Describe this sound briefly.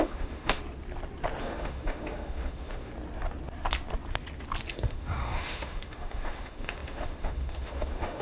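Close-miked eating sounds: chewing and mouth smacking of rice and mutton curry eaten by hand, with many small wet clicks and squishes as handfuls of rice and gravy are mixed and squeezed.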